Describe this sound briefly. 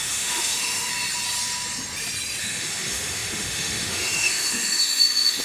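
Freight cars of a CN train rolling past, their steel wheels squealing on the rails in several high-pitched tones over a steady rumble and clatter of wheels on track.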